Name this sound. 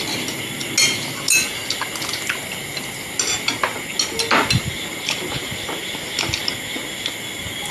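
cutlery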